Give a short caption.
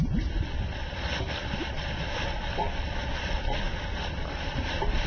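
Mud pot venting gas.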